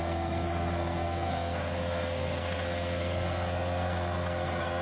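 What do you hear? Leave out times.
Hangkai 12 hp 169 cc two-stroke outboard motor running steadily at a constant speed, lower unit in a test tank of water, during its first break-in run.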